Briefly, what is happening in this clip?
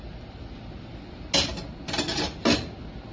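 Metal ladle clinking and scraping against a metal soup pot, a handful of sharp knocks in small clusters.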